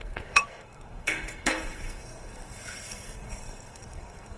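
Metal turner scraping scrambled eggs across a stainless steel Drip 'N Griddle pan and onto a ceramic plate. Two sharp clinks come in the first second, then two scrapes about one and a half seconds in.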